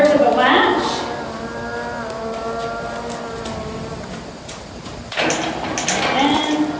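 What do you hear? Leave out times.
A woman's voice speaking quietly in a few short phrases, with pauses between them, over the soft hoof steps of a horse walking on arena sand.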